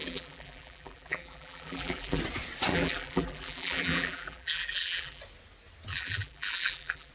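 Aerosol can of white lithium grease sprayed through its straw into a car door hinge: two short hisses in the second half, among scattered clicks and knocks of the can and straw against the door.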